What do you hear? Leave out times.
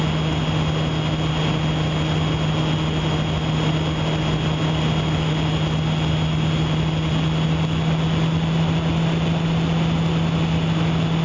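Electric motor and propeller of a HobbyZone Super Cub RC plane with an E-flite Park 480 brushless motor, recorded on board in flight: a steady, loud drone that holds one pitch at cruise throttle, with wind rushing over the microphone.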